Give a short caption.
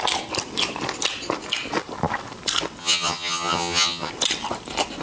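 Close-miked chewing of a fried piece of food, a steady run of wet mouth clicks.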